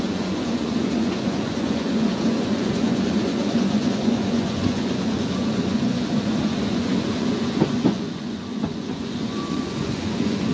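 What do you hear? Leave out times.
Heavy rain pouring down on an open narrow-gauge railway carriage as the train runs, a dense steady hiss over a low rumble, with a couple of sharp knocks.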